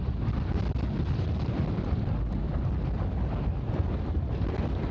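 Gale-force storm wind buffeting the phone's microphone: a loud, continuous low rumble with gusty flutter.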